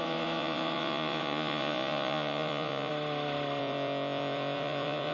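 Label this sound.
kart engine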